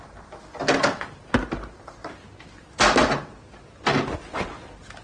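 Light knocks and clatters, about half a dozen spread irregularly and the one near the middle the loudest, as food containers are set onto the shelves of an open refrigerator.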